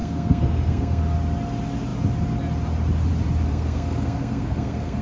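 Charter fishing boat's engine running steadily underway: a low, even drone with a faint steady whine above it.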